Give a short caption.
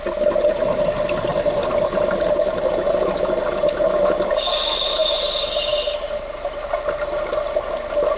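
A scuba diver breathing through a regulator underwater.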